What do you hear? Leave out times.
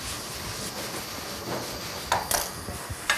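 Kitchen handling noise: a paper towel rubbing a kasra flatbread on a hot flat griddle, over a faint steady hiss.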